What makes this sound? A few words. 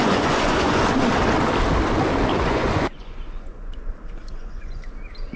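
river water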